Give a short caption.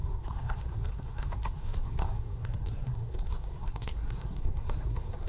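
Close-up chewing and biting of pizza crust and spaghetti, with crunches and small clicks, and a few louder crackles of a fork in an aluminium foil tray, over a steady low hum.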